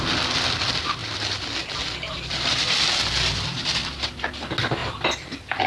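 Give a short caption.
Raisins poured from a plastic bag into a glass jar.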